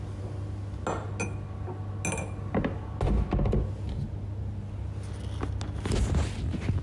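Light clicks and clinks of a metal mesh tea infuser and a ceramic mug being handled, with a heavier knock about two and a half seconds in, over a low steady hum.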